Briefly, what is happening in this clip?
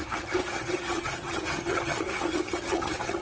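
A stick scraping round the inside of a plastic bucket as acid solution holding burned, ground phone scrap is stirred after a little sulfuric acid is added.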